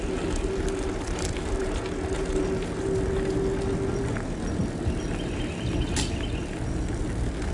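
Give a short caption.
An e-bike being ridden: wind rumbling on the microphone and tyre noise.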